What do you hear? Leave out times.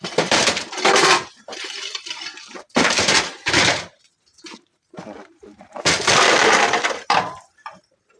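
Shovels and hoes scraping through gravel and stones, rocks clattering into a wheelbarrow in irregular bursts.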